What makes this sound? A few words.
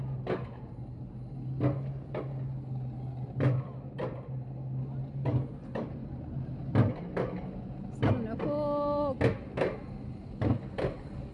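alpine coaster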